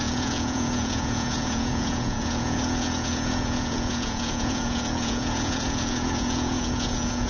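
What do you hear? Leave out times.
A small vehicle engine running at a steady speed while driving, a constant hum that never changes pitch.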